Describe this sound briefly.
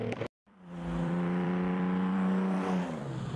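Drift car's engine revved hard, its pitch climbing and falling again and again, over a steady noisy screech of tyres sliding.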